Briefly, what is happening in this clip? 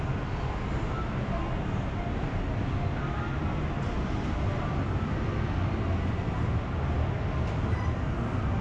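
Steady low rumble of shopping-mall background noise with indistinct shoppers' voices mixed in.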